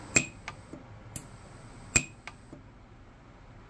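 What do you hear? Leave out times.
Orion 150s pulse arc (micro TIG) welder firing three single weld pulses while platinum fill wire is added to a ring seam.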